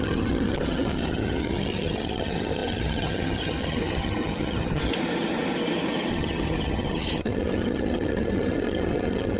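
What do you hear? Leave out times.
Battered egg chops deep-frying in a wok of hot oil, a steady sizzle of bubbling oil.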